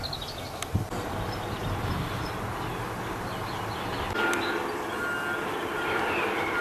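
Outdoor ambience: a short high beep repeated several times in the second half, with bird-like chirps and a low rumble early on.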